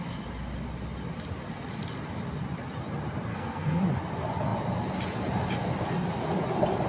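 Street traffic: motor vehicles running and passing over a steady low engine hum, getting a little louder about halfway through.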